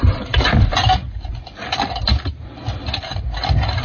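Handling noise as a deco mesh wreath is turned over and worked on from the back: faint rustling with scattered light clicks and taps.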